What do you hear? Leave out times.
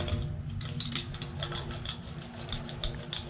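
A tire patch stitcher's serrated wheel is rolled back and forth over a patch inside a truck tire, pressing it into the rubber cement. It makes a scratchy rubbing sound with many small clicks.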